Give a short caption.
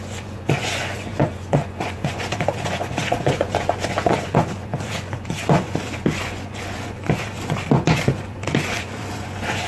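Wooden spoon beating and scraping thick cake batter in a plastic mixing bowl: irregular knocks and taps of the spoon against the bowl, with soft wet scraping between.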